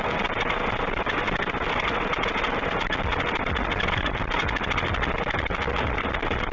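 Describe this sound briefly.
Steady drone of a car driving on a highway, heard from inside the car: engine and tyre noise with a strong low rumble.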